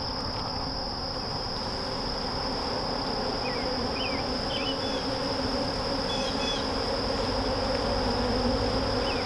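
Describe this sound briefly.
Honeybees buzzing in a steady hum from an open hive while bees are brushed off a frame of queen cells.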